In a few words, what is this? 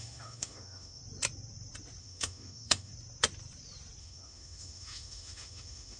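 chopping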